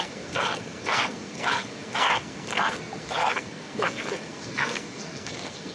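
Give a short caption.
A sheep being milked by hand.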